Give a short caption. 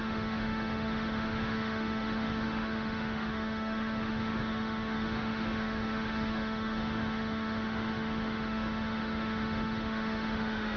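Electric brushless outrunner motor (D2826-6, 2200 kV) spinning an 8x6 propeller on a Bixler 1.1 RC plane, heard from the onboard camera in flight with wind rushing past: a steady whine.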